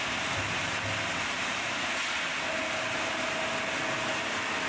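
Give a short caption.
Vertical form-fill-seal powder packing machine running.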